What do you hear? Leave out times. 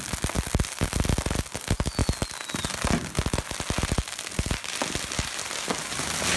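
Firecrackers and ground fireworks going off nonstop in dense, rapid crackling.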